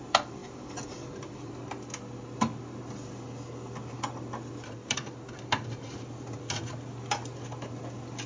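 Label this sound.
hand tools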